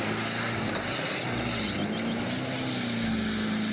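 Tanker truck's engine running as the truck drives through deep mud, with a steady low engine note that rises and falls briefly around the middle, under a dense rushing noise.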